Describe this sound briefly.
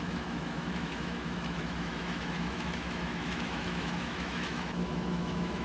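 HO scale model diesel locomotive running along the track with its motor and gears humming steadily.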